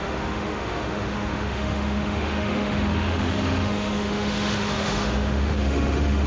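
Cars passing on the street over a steady engine hum; one car passes close, its tyre hiss and engine rising and falling about four and a half to five and a half seconds in.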